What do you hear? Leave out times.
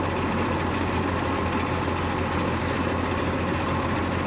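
Wheat thresher and the tractor driving it, running steadily at working speed: a loud, constant mechanical drone.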